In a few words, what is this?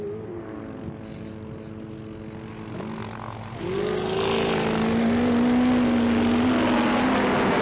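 race car engine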